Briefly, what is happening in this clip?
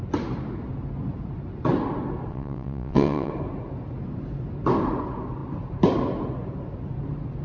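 Tennis rally.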